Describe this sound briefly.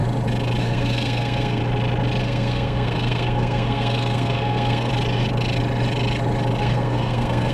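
End lap sander's motor running with a steady hum while a gemstone on a dop stick is pressed to its spinning wet-or-dry sandpaper disc, giving a rough grinding hiss over the hum.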